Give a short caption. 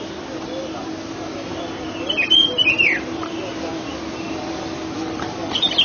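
Birds chirping at dawn.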